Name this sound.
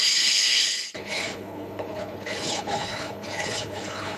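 file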